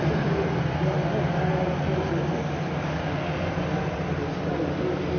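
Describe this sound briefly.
A pack of Ministox stock cars racing round an oval: several small engines running together in a steady drone, their pitch wavering up and down as the cars pass and circulate.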